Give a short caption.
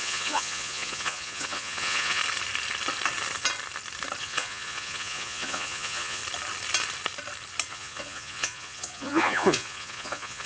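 Sliced onions sizzling in hot oil in a pan over a wood fire, stirred with a metal spoon that clicks and scrapes against the pan.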